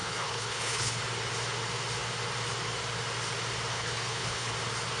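Engine of a railroad maintenance-of-way truck idling with a steady, even low hum.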